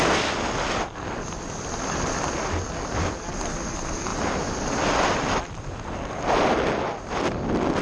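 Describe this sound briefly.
Wind buffeting a camera microphone on a tandem skydiver's arm during the descent under an open parachute canopy: a loud, rushing noise that swells and eases in uneven gusts.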